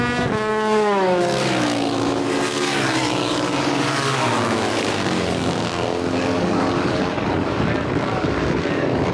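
Racing motorcycles passing at speed down the straight, their engine note sweeping down in pitch as they go by, then a lower steady engine sound as they run on down the track.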